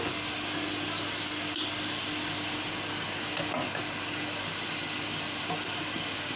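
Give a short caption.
Dried marjoram being shaken from a plastic spice shaker jar over a jug of cream.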